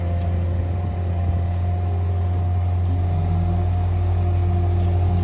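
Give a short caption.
Diesel engines of a skid-steer loader and a garbage truck running with a steady drone and a high whine, while branches and palm fronds crack and snap as they are tipped and crushed into the truck's rear hopper.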